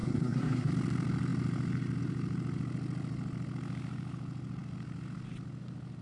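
Z-37A Čmelák's nine-cylinder radial aircraft engine running steadily with its propeller turning, fading out gradually.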